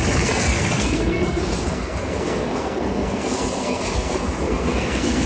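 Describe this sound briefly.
Freight train of tank cars rolling past at close range: a steady, loud rumble and clatter of steel wheels on the rails.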